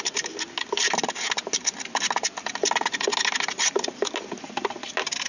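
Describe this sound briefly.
A steel V-notched trowel scraping and combing thinset mortar onto a backsplash wall: a dense, continuous rasping with many quick clicks of the blade.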